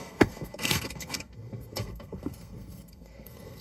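Handling noises inside a car: rustling and a few light knocks and clicks as someone shifts about and picks up a seat accessory. There is a short burst of rustling about a second in, then the sounds grow fainter.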